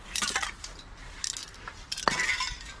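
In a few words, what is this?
spray can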